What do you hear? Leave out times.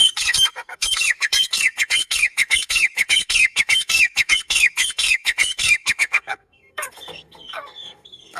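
Female grey francolin calling.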